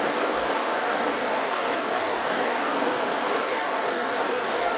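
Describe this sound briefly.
Small river running over rocks in shallow riffles: a steady, even rush of water.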